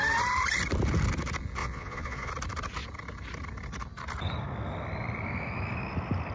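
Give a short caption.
Tamiya TT02 radio-controlled car's electric motor and gears whining, rising sharply in pitch as the car accelerates, with wind and road rumble on the car-mounted phone's microphone.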